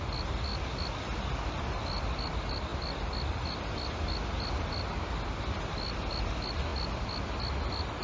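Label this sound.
cricket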